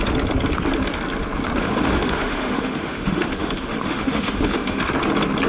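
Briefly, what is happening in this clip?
E-bike rolling down a rocky, rooty trail.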